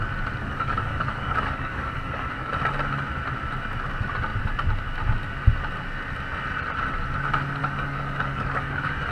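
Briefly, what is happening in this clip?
An engine running steadily, its pitch stepping up and down a few times over a constant whine and noise.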